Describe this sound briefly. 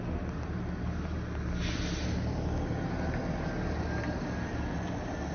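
City street traffic at an intersection: a city bus drives through close by.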